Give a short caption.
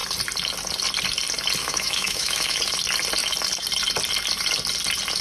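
Hot pepper and garlic cloves frying in a little oil in a pot: a steady sizzle with many fine crackles.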